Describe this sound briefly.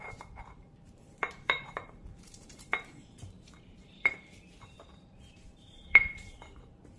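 Stone pestle pounding fresh spices in a stone mortar (cobek).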